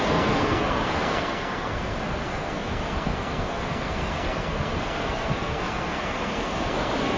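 Sea surf washing steadily onto the beach, with wind buffeting the microphone.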